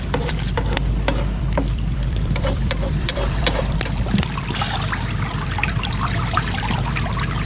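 Brook babbling over rocks: a steady rush of running water, with many small sharp clicks scattered through it.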